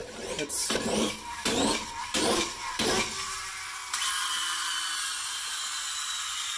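Tonka Clutch Popper toy car with a flywheel friction motor: first the steel car rattles across a wooden bench with a few sharp knocks. Then, about three and a half seconds in, comes a steady high whine from its freely spinning flywheel, the pitch just beginning to fall near the end.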